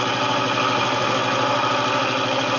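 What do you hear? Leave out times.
Milling machine running steadily with a gear cutter taking a half-depth cut through a gear blank.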